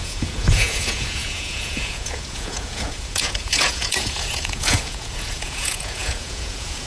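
A few sharp clicks and knocks from a baitcasting rod and reel being handled close to the microphone, the loudest click a little past halfway, with one dull thump near the start.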